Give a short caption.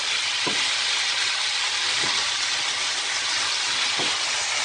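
Mixed vegetables (shredded cabbage, carrot and potato) sizzling with a steady hiss as they stir-fry in a pan.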